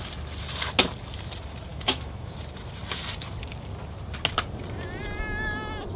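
A few sharp clicks and crackles, then a cat meows once, briefly, about five seconds in, its pitch wavering slightly.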